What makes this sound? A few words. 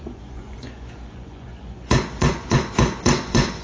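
hammer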